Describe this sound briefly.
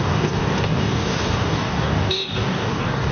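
Street traffic with car horns tooting a few times over a steady rumble of engines.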